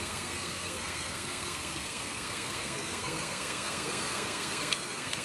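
Steady rumbling background noise with hiss, with two faint clicks about four and a half seconds in.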